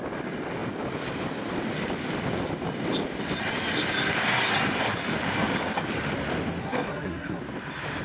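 An off-road 4x4 engine running as the vehicle ploughs through a muddy water crossing. Water splashing swells about halfway through, with wind buffeting the microphone.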